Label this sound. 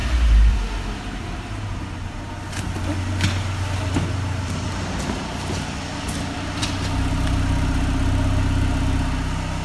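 car engine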